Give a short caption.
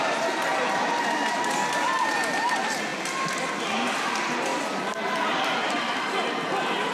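Crowd chatter: many overlapping voices in a large hall, steady throughout.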